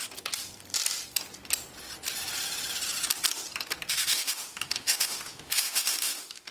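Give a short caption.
Metal hand tools clicking and clinking against bolts and brackets as motorcycle landing gear is bolted on, in quick irregular metallic ticks and rattles.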